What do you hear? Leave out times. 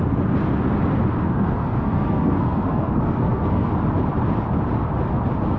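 A car's tyre and engine noise while driving at road speed.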